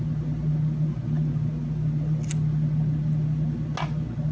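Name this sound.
plastic dish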